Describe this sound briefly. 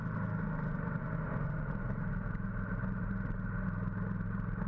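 Ducati motorcycle engine running steadily at cruising speed.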